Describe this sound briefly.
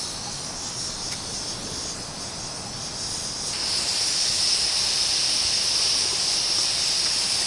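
Steam hissing steadily, its level stepping up and down several times, with a few sharp clicks in between.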